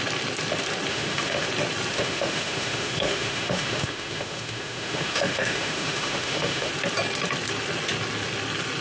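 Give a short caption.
Food sizzling in a frying pan while it is stirred.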